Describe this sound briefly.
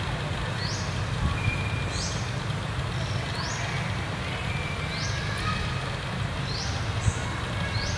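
Outdoor ambience.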